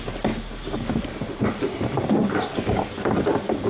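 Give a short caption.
English bulldog puppies jostling together, with small grunts and squeaks amid irregular clicks and taps.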